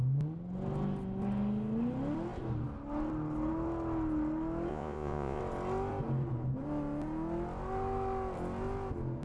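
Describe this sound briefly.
Corvette C6 Z06's 7.0-litre V8, heard from the cabin, pulling hard from a standstill up through the gears. Its pitch climbs and drops back several times as it shifts and eases off for corners.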